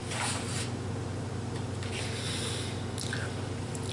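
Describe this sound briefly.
Comic book pages being handled and turned.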